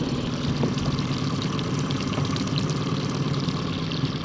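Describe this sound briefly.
Boat's outboard motor running steadily at low trolling speed, a continuous even hum.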